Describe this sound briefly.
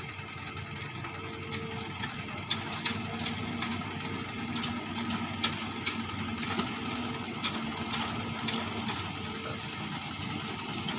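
Hitachi amphibious excavator's diesel engine running steadily as the machine works at the water's edge, with scattered knocks and clanks.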